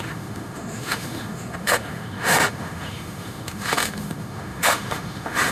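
Steel shovel blade stabbing and scraping into a pile of sand and soil, about six short gritty strokes, the sharpest about four and a half seconds in.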